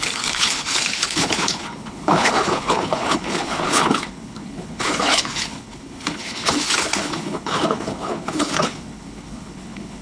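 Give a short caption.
Crumpled brown packing paper rustling and crinkling as hands dig through a cardboard box, on and off, with small sharp taps and clicks of the box and pieces being handled.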